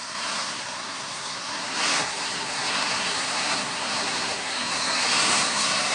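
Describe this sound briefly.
John Deere 644A wheel loader's diesel engine running under load, its pitch rising and falling as it works. A faint high whine glides above it, and a few short knocks come through.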